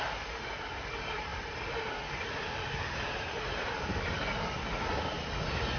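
Intermodal freight train's container flat wagons rolling past: a steady rumble and rush of wheels on rail, easing slightly about half a second in and then holding even.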